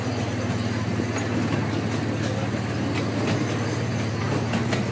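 Miniature ride train running along its track with a steady low hum, wheels clicking now and then over the rails.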